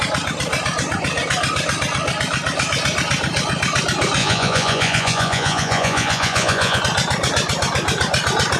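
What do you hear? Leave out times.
Old stationary diesel engine driving a tube well pump, running steadily with an even, fast beat, mixed with water gushing out of the discharge pipes.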